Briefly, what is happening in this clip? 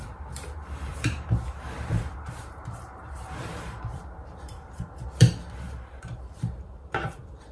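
Spatula scraping chopped onion down the inside of a Thermomix's stainless-steel bowl, with scattered knocks and taps of the spatula against the bowl.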